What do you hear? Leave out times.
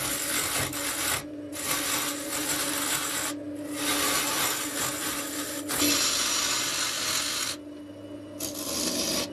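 Gouge cutting a spinning wood blank on a lathe: a steady hiss of wood being shaved over the lathe's steady hum, broken several times by brief gaps where the cut stops.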